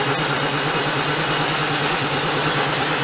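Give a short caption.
Abrasive blast cabinet nozzle hissing steadily as grit strips paint and rust from sheet-metal engine parts, with a motor humming underneath.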